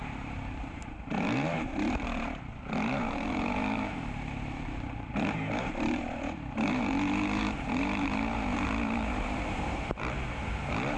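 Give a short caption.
Motocross bike engine being ridden hard.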